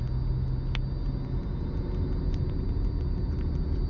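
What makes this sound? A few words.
car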